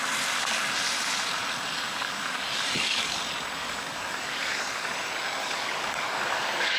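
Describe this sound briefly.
Storm wind rushing steadily.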